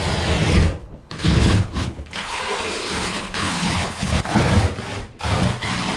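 Old carpet liner being scraped and ripped off the inside of a boat's hull by hand and with a small blade tool: rough scraping and tearing in uneven bursts, with a few short pauses.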